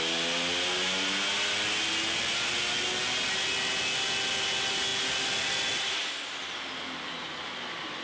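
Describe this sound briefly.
Turbocharged Mazda 20B three-rotor engine in a Mazda RX-8 making full-throttle pulls on a chassis dyno.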